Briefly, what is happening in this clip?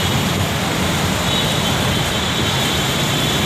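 Steady traffic noise from a busy city avenue, with vehicle engines running and passing.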